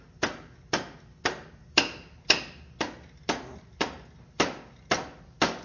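Rubber-headed dead blow mallet striking the end of a rust-seized shaft in an old Sears contractor table saw's housing, about twelve steady blows at roughly two a second. It is being driven a few thousandths at a time to free the seized parts.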